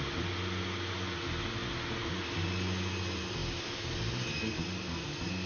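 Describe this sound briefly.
Circular saw ripping a 3/4-inch form ply panel into strips: a loud, steady cutting noise that starts abruptly and holds even.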